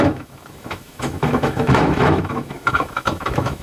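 Sheet-metal ballast cover of a fluorescent light fixture being worked into place by hand: several knocks and scrapes of metal on metal as its back clip is seated.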